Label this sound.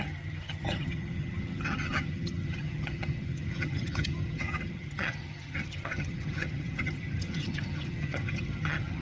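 frying, mortar and pestle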